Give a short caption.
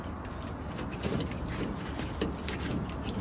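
Dry, bare grapevine canes rustling and clicking irregularly as a gloved hand grips and moves them against the greenhouse roof.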